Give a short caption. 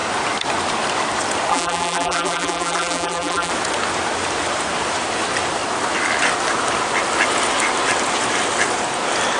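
Wind on the microphone with a steady rush of wind and water for about the first two-thirds.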